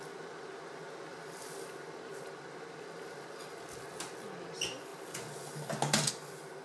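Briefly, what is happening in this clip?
Dry rice poured from a bowl into a stainless steel pan of simmering broth over a steady low hum, with a few clinks and knocks of dishware.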